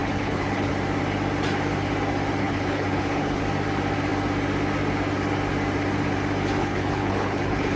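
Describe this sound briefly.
John Deere X758 garden tractor's three-cylinder diesel engine running steadily at a constant speed, with a few faint clicks over it.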